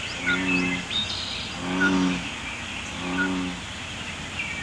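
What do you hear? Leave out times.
Marsh wildlife ambience: birds chirping over a steady background hiss.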